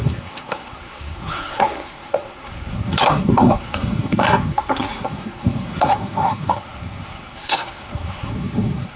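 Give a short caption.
Scattered sharp knocks and clatter, with low thuds and rustling, as a bowfishing arrow and a freshly shot gar are handled over a bucket on a boat deck.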